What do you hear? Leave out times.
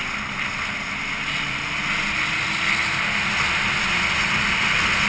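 Wind noise rushing over the microphone of a camera on a moving vehicle, with a faint engine underneath whose pitch rises and falls several times as the revs change.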